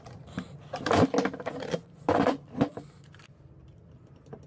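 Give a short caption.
Hand tools and metal parts clicking, scraping and knocking while an old sewing machine is taken apart, with screwdrivers worked against its metal underside.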